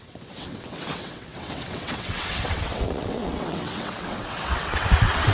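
Wind buffeting a phone's microphone while skiing downhill, over the hiss of skis sliding on snow. It builds from about one and a half seconds in, with heavier low gusts near the end.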